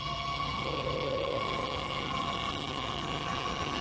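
DB Regio class 442 (Bombardier Talent 2) electric multiple unit approaching and passing close along the platform: a rumble of wheels on rail with the whine of its electric traction drive, one tone gliding upward. It grows steadily louder as the train nears.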